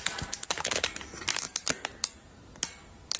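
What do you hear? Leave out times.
Handling noise from the phone that is recording: fingers tapping and rubbing on the phone.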